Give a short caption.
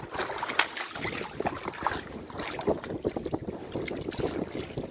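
Water splashing and slapping at the boat's side as a hooked manguruyú catfish is held at the surface on the leader, in many short, uneven splashes, with wind buffeting the microphone.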